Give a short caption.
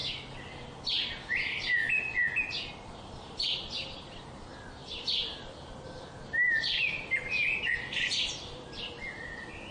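Birds chirping.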